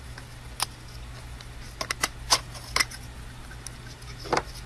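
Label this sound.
screwdriver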